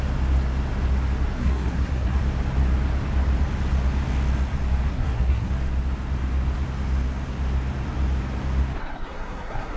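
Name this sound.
ship engine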